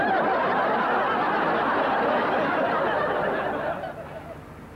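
Studio audience laughing, fading out about four seconds in.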